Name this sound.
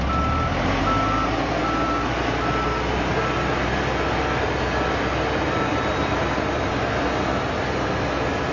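wheel loader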